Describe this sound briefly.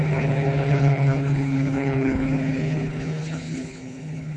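Engines of small club race cars passing, a mix of Spec Miatas and B-Spec hatchbacks.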